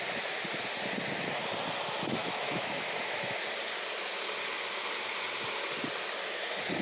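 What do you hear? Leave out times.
Steady whooshing background noise, like a running fan, with a few soft low knocks scattered through it.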